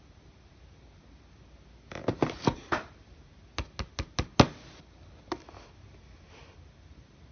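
Knocks and handling of a cardboard retail box, then a finger tapping on the box five times in quick succession, the last tap loudest, followed by a couple of faint taps.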